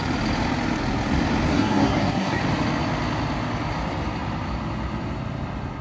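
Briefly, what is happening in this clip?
Mack LEU garbage truck with a McNeilus Contender body and Curotto-Can arm, its engine and hydraulics running loudly as the arm lifts and dumps a cart.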